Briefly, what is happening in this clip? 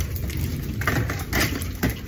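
Irregular sharp clicks and cracks, about half a dozen, over a steady low rumble.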